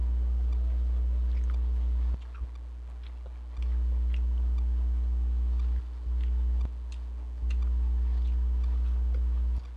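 Loud, steady low electrical hum in the recording that drops in level a few times and flickers on and off near the end, over faint chewing and small clicks of eating fried vegetable lumpia by hand.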